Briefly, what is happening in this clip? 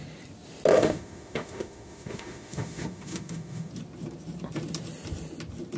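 Metal clicks, clinks and knocks of an L-shaped socket wrench loosening the terminal nuts on a ride-on mower's starter solenoid.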